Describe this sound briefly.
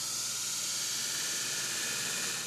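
Belt grinder running with a wrought iron and 1095 steel san mai billet being ground to profile against the belt.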